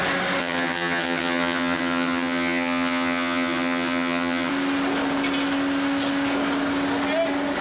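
Steady machinery drone made of several fixed tones over a wash of wind and sea noise. The strongest, lower tone cuts out near the end.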